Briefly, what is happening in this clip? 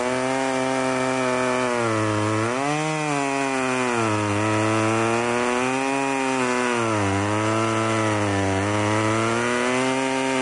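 Top-handle chainsaw cutting through a log, its pitch sagging and recovering again and again as the chain loads up in the wood.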